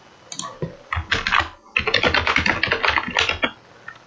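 Typing on a computer keyboard: a few scattered keystrokes about a second in, a short pause, then a fast run of keystrokes that stops just before the end.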